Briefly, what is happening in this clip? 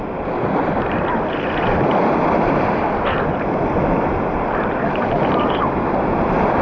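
Small sea waves breaking and washing up the sand right at the water's edge.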